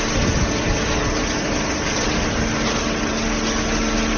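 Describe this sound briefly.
Automatic horizontal hydraulic paper baler and its feed conveyor running: a steady machine hum with a few held tones and an occasional light knock.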